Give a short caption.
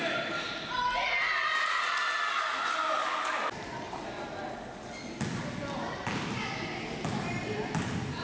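A basketball bouncing on a hardwood gym floor during play, with players and spectators shouting and talking. The sound echoes around a large hall.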